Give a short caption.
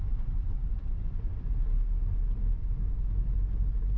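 Inside a car's cabin while driving slowly over a brick-paver road: a loud, steady low rumble of tyres and engine.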